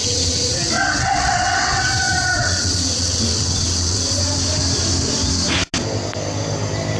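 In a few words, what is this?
rooster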